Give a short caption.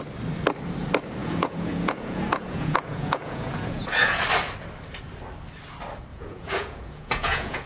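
Repeated hammer blows on a building site.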